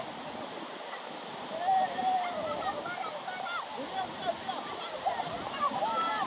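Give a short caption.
Waterfall pouring into a plunge pool, a steady rush of water.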